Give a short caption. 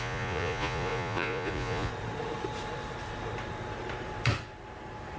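A fork stirring wet pieces of raw squid in a bowl, giving a few light clicks, over a steady hum.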